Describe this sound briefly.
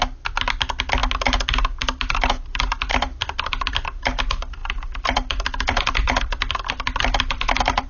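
A steady stream of light, irregular clicks and taps, like typing, under a faint steady hum.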